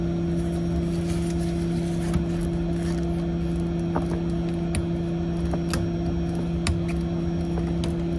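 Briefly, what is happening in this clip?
A steady low electrical hum, with scattered small sharp clicks of metal tweezers working on the iPad's home-button flex cable and connectors.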